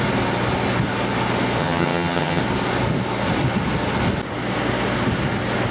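Tour boat's engine running steadily as the boat cruises along the river, with a low hum under wind noise on the microphone and water rushing past.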